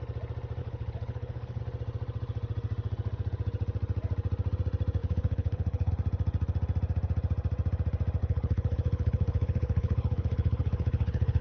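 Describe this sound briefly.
Yamaha XT250's air-cooled single-cylinder four-stroke engine idling steadily.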